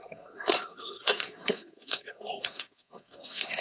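Hand-handling sounds of a small book being worked open with one hand: a handful of sharp clicks and soft rustles, spread unevenly.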